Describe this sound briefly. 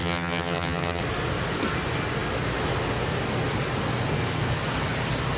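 Steady background noise inside a large warehouse store: an even rush with a constant low hum, typical of the building's ventilation.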